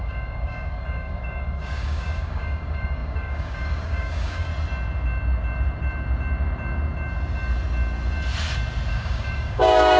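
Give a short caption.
Norfolk Southern SD70ACU diesel locomotive's air horn sounding for a grade crossing.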